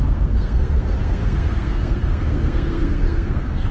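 Street ambience: a steady low rumble of car traffic on the road beside the sidewalk.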